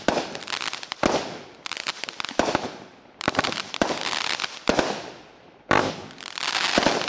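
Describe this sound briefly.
Cutting Edge Fireworks' Death Rattle firework going off.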